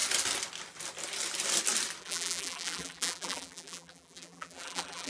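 Plastic compression bag crinkling and rustling as it is folded and pressed flat into a suitcase, with a quieter stretch a little past the middle.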